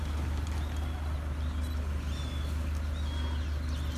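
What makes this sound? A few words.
vehicle engine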